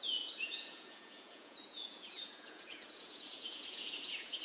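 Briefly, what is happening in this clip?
Several small birds singing and chirping together: a dense, high-pitched twittering of warbling phrases and sharp chip notes.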